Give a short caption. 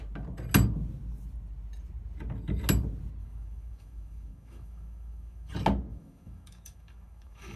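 A few sharp knocks as a chainsaw's bar is clamped into a bench vise.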